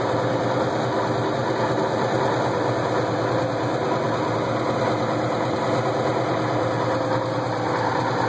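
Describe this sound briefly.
The engine of a 1955 International R120 pickup idling steadily.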